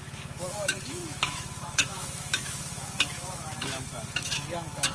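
A metal spatula scrapes and clacks against a hot wok, roughly once a second, while beef and bean sprouts are stir-fried over loud sizzling. The sizzle swells into a hiss about half a second in. A steady low engine-like hum runs underneath.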